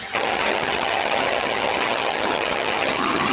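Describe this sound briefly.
Shallow creek water running over rock.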